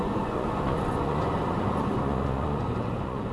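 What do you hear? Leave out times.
Truck's diesel engine running under way, heard from inside the cab: a low drone that swells and eases several times in level and pitch.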